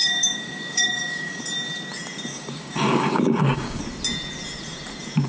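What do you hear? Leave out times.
Bells on grazing livestock clanking and ringing irregularly as the animals move and feed.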